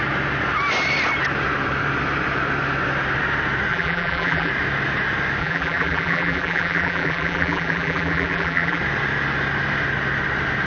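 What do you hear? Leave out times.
Helicopter cabin noise in flight: the rotor and engine drone steadily, a constant deep hum under a loud rushing hiss.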